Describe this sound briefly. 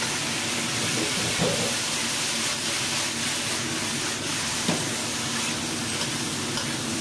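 Beef strips, mushrooms and red pepper sizzling steadily as they are stir-fried in a wok, the spatula scraping and knocking against the pan as the food is stirred and tossed.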